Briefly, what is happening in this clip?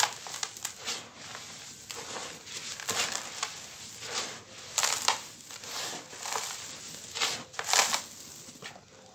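Hands crushing and crumbling dry lumps of packed sand: a steady run of irregular, gritty crunches, some much louder than others.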